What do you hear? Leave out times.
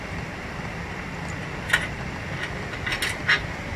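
Scattered metallic clinks and knocks, singly and in quick clusters, from the steel parts of a hitch-mounted scooter rack and a hand tool as the rack's upright post and top bar are fitted. A low steady hum runs under them.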